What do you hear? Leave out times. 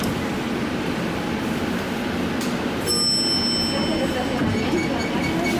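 Stainless steel push buttons on a KONE elevator's car operating panel being pressed. They give a few light clicks over the cab's steady hum.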